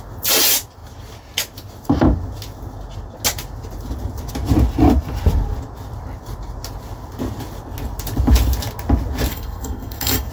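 Masking tape pulled off its roll in one short rip about half a second in, then scattered clicks, taps and rustles as strips of tape are handled and pressed onto a hard plastic RC truck body.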